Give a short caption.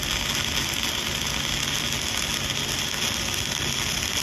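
Gas-shielded (dual shield) flux-core arc welding as a cap pass is run.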